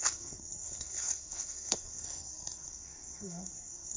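Steady high-pitched chorus of insects, with a few sharp clicks near the start and about two seconds in.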